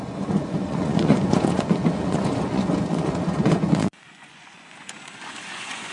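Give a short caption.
Road noise inside an electric-converted Renault 9 driving over a rough gravel road: a steady low rumble of tyres and suspension with knocks and rattles from the body, and no engine sound.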